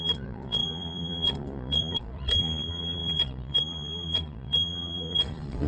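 Yanmar marine diesel's instrument-panel alarm buzzer sounding a steady high tone in broken beeps, about one a second, with the key switched on before the engine is running. Near the end a loud low rumble as the key is turned to start.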